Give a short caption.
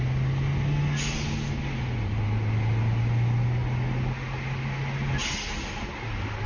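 Turbocharged 1.6-litre four-cylinder of a Nissan Juke Nismo RS pulling steadily under acceleration, heard from inside the cabin.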